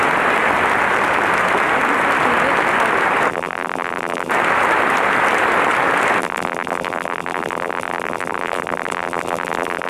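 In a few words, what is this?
audience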